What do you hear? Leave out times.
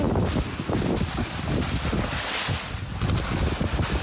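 A great white shark thrashing at the water's surface, splashing and churning the water in irregular bursts.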